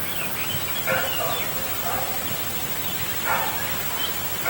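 A dog barking faintly, a handful of single barks spaced about a second or more apart, with a few high bird chirps in the first two seconds.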